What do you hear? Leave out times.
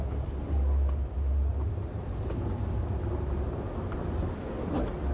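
Escalator running, a steady low rumble under a diffuse hall noise.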